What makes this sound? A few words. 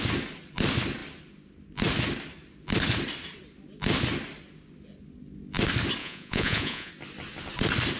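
gunshot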